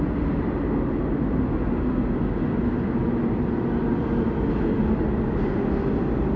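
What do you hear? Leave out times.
New York City subway trains running through an underground station: a continuous heavy rumble with rail clatter and a whine that glides up and down.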